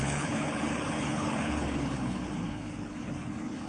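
Mahindra tractor's diesel engine running steadily while the tractor is stuck in paddy-field mud.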